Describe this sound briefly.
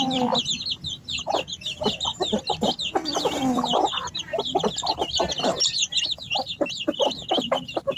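Chicks peeping rapidly and without pause while the hens with them cluck.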